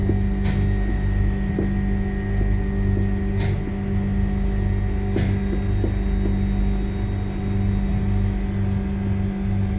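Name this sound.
machine hum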